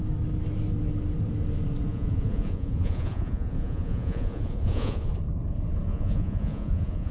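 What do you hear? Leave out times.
Bus engine running with heavy road rumble, heard from on board; the engine note slowly falls and climbs again as the bus changes speed, with a few sharp rattles or knocks scattered through.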